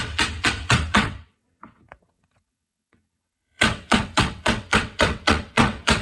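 Metal moulds filled with melted chocolate rapped against a plastic cutting board in quick, even thunks about four a second, settling the chocolate and knocking out air bubbles. The first run stops about a second in; a second run starts about three and a half seconds in and lasts about two and a half seconds.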